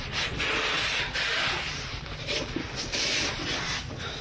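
Rubbing and rustling noises in a few short bursts, about a second in and again about three seconds in, over a steady low hum.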